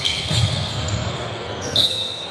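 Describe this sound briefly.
Basketball game on a hardwood court: sneakers squeaking in short high chirps and a basketball bouncing, with players' voices calling out.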